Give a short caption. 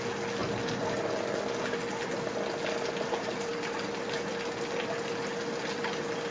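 Heavy rain falling steadily, with water splashing and running from leaky gutters, over a steady hum.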